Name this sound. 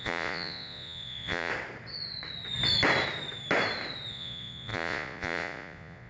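fireworks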